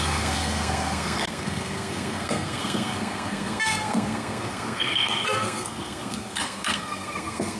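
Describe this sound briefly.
A flat metal spatula clinking and tapping against the side of a metal pot as badusha soaking in sugar syrup are turned.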